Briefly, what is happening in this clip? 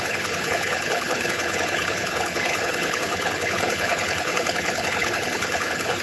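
Metal lathe running steadily, a continuous hum and whine of motor and gears, while machining a weld-built-up part down to bearing size.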